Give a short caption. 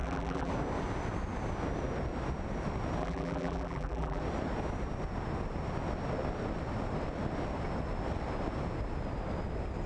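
Wind rushing over the onboard camera of a flying RC wing in gusty wind, with the wing's propeller motor humming steadily underneath.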